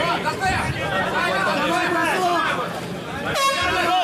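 Spectators shouting over one another, then about three and a half seconds in a short horn blast, the signal marking the end of the round.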